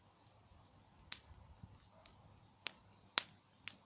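Bonfire of brushwood and twigs crackling: about five sharp pops from the burning wood, the loudest about three and a half seconds in, over a faint low rumble.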